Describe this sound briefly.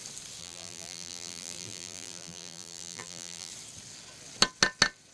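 Egyptian baladi sausage and sliced peppers sizzling as they fry in a pan and are stirred.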